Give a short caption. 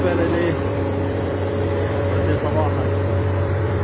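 Steady low drone of a car's engine and cabin heard from inside the moving vehicle.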